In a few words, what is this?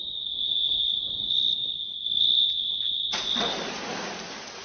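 rain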